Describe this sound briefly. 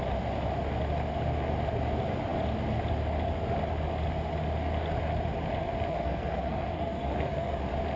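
Steady, muffled rumble of wind and road noise on a bike-mounted GoPro Hero 2 in its housing while riding, with traffic blended in.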